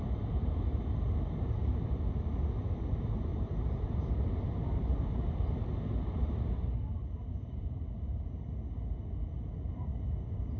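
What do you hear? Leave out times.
Inside the cabin of a Nishi-Kyushu Shinkansen (N700S) train running at speed through a tunnel: a steady loud rumble with a hiss on top.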